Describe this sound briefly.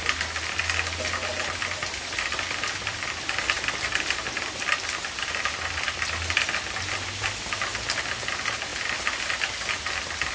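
Steady rain, a dense patter of drops on leaves and wet surfaces, with a low rumble underneath.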